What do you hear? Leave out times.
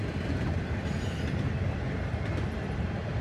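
Long freight train of double-stack container cars rolling past, a steady rumble of wheels on rail.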